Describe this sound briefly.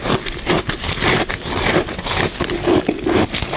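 Close-up crunching and chewing of shaved ice: a dense, continuous run of crackly bites. Gloved hands breaking chunks of ice in the tub add to the crackle.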